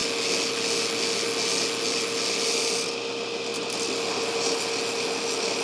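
Belt grinder running with the steel shank of a hardy fuller pressed against the abrasive belt, grinding it down to fit inside square tubing: a steady machine tone under a grinding hiss that swells and eases, dropping away briefly about three seconds in.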